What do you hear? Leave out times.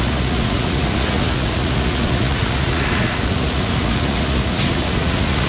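Loud, steady hiss with a low electrical hum underneath: noise from the microphone and recording chain, with no one speaking.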